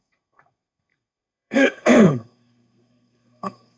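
A person clearing their throat: two short, loud, rough bursts about two seconds in, the second falling in pitch. A faint click follows near the end.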